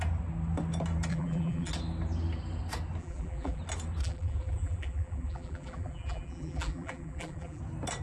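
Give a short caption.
Hand tools working on a mower starter's mounting: scattered sharp metallic clicks and ticks.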